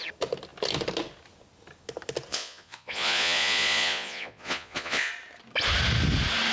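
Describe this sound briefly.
Dyson V15 Detect cordless stick vacuum switched on and off again and again.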